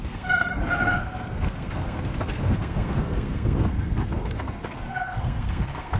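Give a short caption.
Downhill mountain bike rolling fast over a dusty, rocky trail: steady tyre and trail rumble with wind buffeting the helmet-level microphone.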